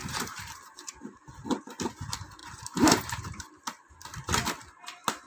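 Stiff plastic weaving tape (pattai wire) rustling, crackling and clicking as the strips are handled and threaded through a woven tray. The rustles and clicks come irregularly and are loudest about three seconds in.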